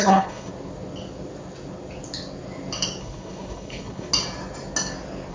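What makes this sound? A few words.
chopsticks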